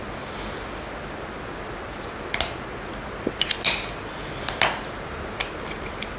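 A few sharp plastic clicks from handling felt-tip marker pens, the cap being pulled and snapped, the loudest about three and a half seconds in; otherwise near silence.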